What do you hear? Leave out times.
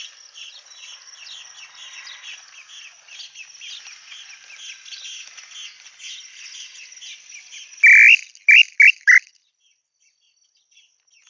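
Tataupa tinamou calling.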